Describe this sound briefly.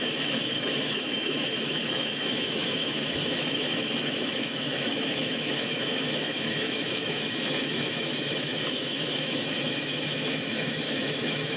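Freight train cars rolling past on the rails, a steady, unbroken rumble and rush of wheels and car bodies. It is heard through a live train cam's stream played back on a speaker.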